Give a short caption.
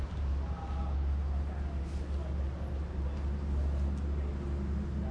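A steady low rumble with faint voices of people talking in the background.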